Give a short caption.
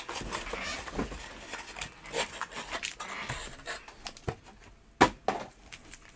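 A foil trading-card pack being torn open and crinkled by hand.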